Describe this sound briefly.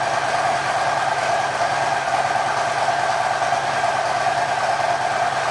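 2024 Harley-Davidson Low Rider ST's Milwaukee-Eight 117 V-twin idling steadily through an aftermarket exhaust, with an even pulse.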